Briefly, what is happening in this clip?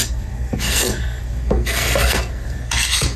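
Putty knife scraping and spreading spackling compound over a filled hole in a concrete wall, in short, irregular strokes.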